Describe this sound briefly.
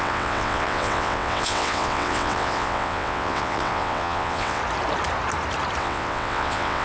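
Shallow stream water running over riffles, a steady rush.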